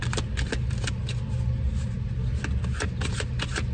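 Tarot cards being shuffled by hand: a run of quick, irregular card snaps and clicks, thickest near the end.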